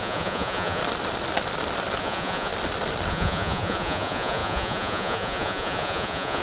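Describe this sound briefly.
Steady rain hiss.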